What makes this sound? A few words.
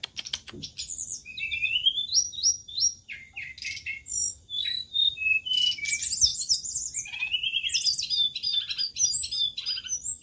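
songbird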